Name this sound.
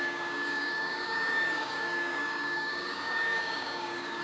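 vacuum cleaner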